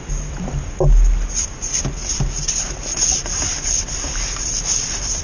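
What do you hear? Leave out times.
Fishing tackle handled while landing a fish.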